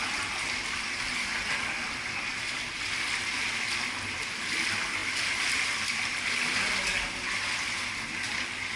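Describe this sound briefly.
Steady rushing of running water in a swimming pool, with light splashing from people wading through it.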